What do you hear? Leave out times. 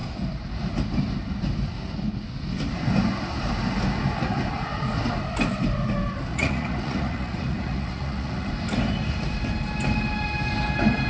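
Siemens electric locomotive hauling a container freight train on approach: a rumble of wheels on rail that grows louder as it nears, with scattered clicks of wheels over rail joints.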